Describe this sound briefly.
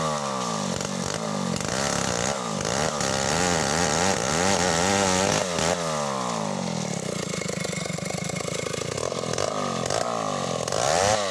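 Stihl two-stroke chainsaw cutting a felled tree trunk.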